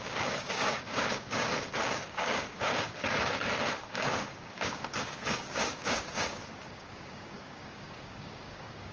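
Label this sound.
broom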